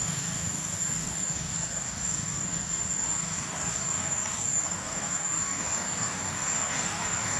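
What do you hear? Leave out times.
Steady outdoor forest ambience: an even hiss with a thin, unbroken high-pitched whine over a low hum, and two faint clicks.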